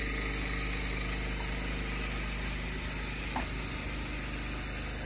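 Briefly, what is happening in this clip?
DR class 52 steam locomotive 52 8154-8 standing at the platform with steam up: a steady hiss of steam over a steady low hum, with a few faint clicks.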